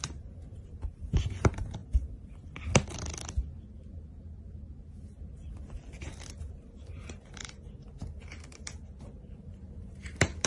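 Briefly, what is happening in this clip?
A cat clawing and biting at the mesh of a soft pet carrier.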